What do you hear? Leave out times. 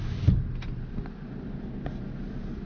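A diesel truck engine idling steadily, heard from inside the cab. A few sharp clicks and knocks break in.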